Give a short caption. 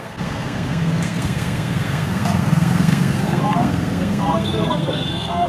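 Street traffic noise.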